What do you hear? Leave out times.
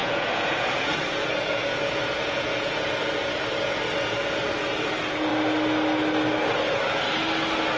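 Handheld hair dryer blowing steadily on a section of long hair wrapped around a round brush.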